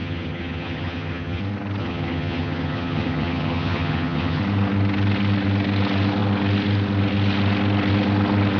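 Helicopter in flight: a steady engine drone with a fast, even beat from the rotor blades.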